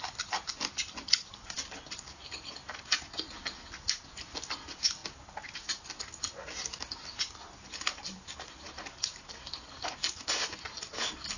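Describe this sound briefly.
Close-up chewing and slurping of sticky noodles (Wuhan hot dry noodles): a dense run of small wet mouth clicks and smacks, with louder slurps now and then.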